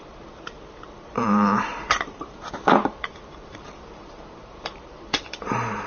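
Needle-nose pliers and aluminium square tubing clicking and tapping as small metal parts are worked into the holes of a telescoping shaft: scattered light clicks, with one sharp click about a third of the way in as the loudest.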